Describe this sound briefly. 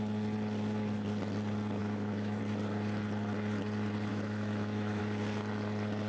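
Model pulse-jet engine running on the ground: a loud, steady buzzing drone whose pitch steps up and back down a couple of times.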